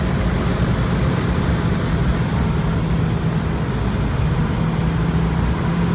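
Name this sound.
car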